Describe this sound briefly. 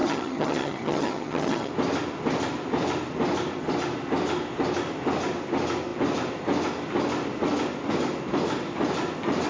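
Aluminium foil lid making machine running.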